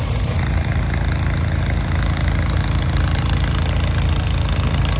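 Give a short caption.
Garden tractor engine running steadily.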